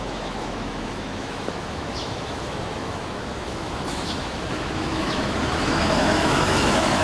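City bus approaching and turning close past, its engine and drivetrain whine growing louder over the last few seconds. A few short high chirps are heard now and then.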